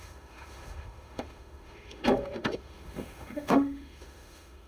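Tailgate of a BMW 1 Series hatchback being opened: two sharp clunks about a second and a half apart, with a few lighter clicks around them.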